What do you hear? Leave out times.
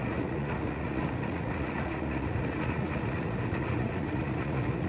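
DB Regional Express train running along the line, heard from inside the passenger coach: a steady rumble of wheels on rail with a constant hum, and a few sharp clicks over the track.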